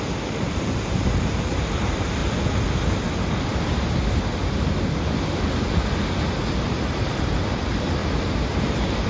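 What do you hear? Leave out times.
Waterfall pouring into a rocky gorge: a steady rushing roar of falling water, with wind buffeting the microphone.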